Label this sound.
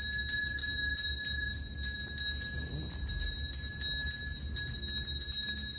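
hand bell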